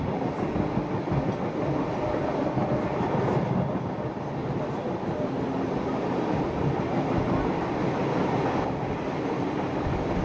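Passenger carriage of a steam-hauled heritage train running along the track: steady, loud running noise of the wheels on the rails, heard from inside the carriage.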